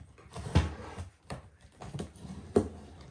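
Hands opening a laptop box: irregular knocks and rustling scrapes of the packaging, with two sharper knocks about a second and two and a half seconds in.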